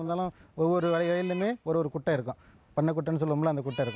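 A goat bleating over and over in long, drawn-out calls at a steady pitch, with short gaps between them.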